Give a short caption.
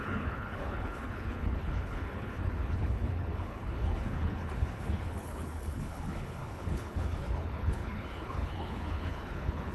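Town street ambience: a steady mixed hum of distant traffic and passersby.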